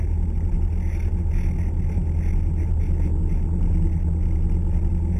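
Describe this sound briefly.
Piston engine and propeller of a single-engine light plane, heard from inside the cockpit, running steadily at low power while the plane moves on the ground.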